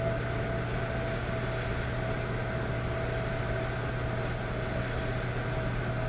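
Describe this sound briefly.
An electric fireplace running with a steady hum.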